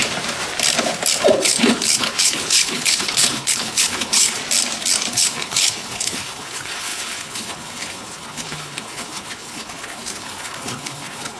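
Hand ratchet wrench clicking while a fastener is loosened. An even run of quick ratchet clicks, about three or four a second, stops about six seconds in.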